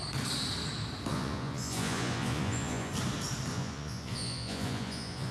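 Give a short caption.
A basketball being dribbled on a wooden gym floor, its bounces echoing off the hall's walls, with short high squeaks of sneakers on the floor several times.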